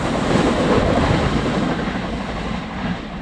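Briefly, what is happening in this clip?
Irish Rail Mark 4 intercity train and its 201 class diesel locomotive passing through a station. The rumble of the wheels builds.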